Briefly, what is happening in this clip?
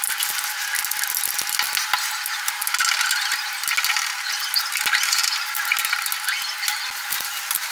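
Irregular sharp plastic clicks, taps and rattles from a JBL Pulse Bluetooth speaker's plastic chassis being pried apart by hand with a small screwdriver.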